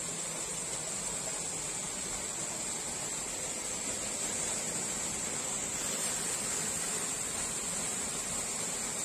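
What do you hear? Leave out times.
Small mountain waterfall pouring into a rock pool.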